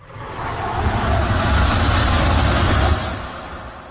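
A swelling rush of noise with a deep rumble underneath, loudest two to three seconds in, then dropping suddenly and fading away.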